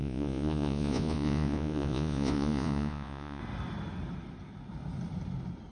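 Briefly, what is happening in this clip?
Niederbarnimer Eisenbahn diesel railcar passing over a level crossing.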